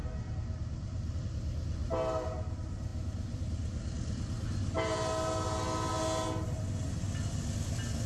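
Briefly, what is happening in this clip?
Norfolk Southern diesel freight locomotive sounding its multi-chime air horn in the grade-crossing pattern: long, long, short, long.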